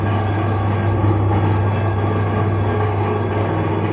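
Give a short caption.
Electric meat grinder's motor running steadily with a constant hum, the auger turning with nothing being fed in.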